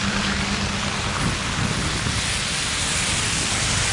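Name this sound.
car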